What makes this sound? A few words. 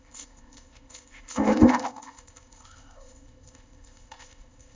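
plastic basket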